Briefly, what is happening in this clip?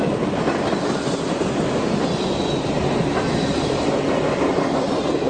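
Freight train cars rolling past at close range: steady wheel and rail noise with a clickety-clack rhythm over the rail joints. Faint high wheel squeals come and go.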